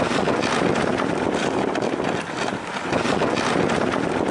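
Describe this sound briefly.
Vehicle driving over a snow-covered street, a steady rushing noise with wind on the microphone.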